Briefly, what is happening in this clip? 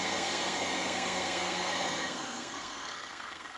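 Sanitaire commercial upright vacuum cleaner switched on with a freshly fitted belt.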